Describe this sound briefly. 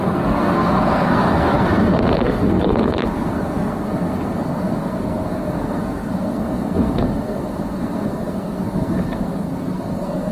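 Car being driven, heard from inside the cabin.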